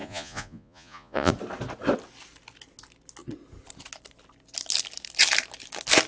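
Foil trading-card pack wrappers crinkling and being torn open by hand, in irregular crackly bursts that grow louder about four and a half seconds in.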